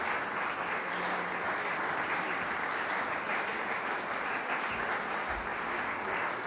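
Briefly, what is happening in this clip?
Audience applauding: the clapping breaks out all at once and keeps up steadily.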